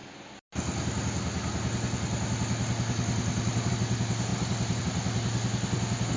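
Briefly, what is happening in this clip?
Royal Enfield Hunter 350's single-cylinder engine running steadily at idle in gear, turning the rear wheel and drive chain on a stand for chain lubrication.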